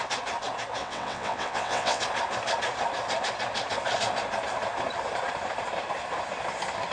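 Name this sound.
steam locomotive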